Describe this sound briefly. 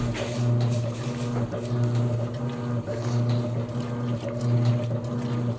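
Electrolux Essential Care 11 kg top-loading washing machine agitating its load: a steady motor hum with regular swells of churning water as the agitator turns back and forth.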